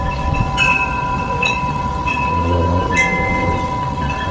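Chimes ringing: several clear metallic tones struck at irregular moments, each ringing on and overlapping the others, over a steady low rumble.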